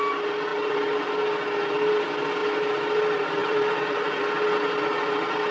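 Asphalt paver and dump truck engines running steadily, with a constant whine over the drone. A reversing alarm sounds a last beep in the first half-second, then stops.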